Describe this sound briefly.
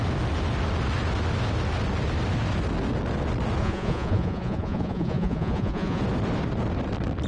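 Wind rushing over the microphone of a Honda ADV 150 scooter ridden at speed, with the scooter's single-cylinder engine running beneath it. Loud and steady throughout.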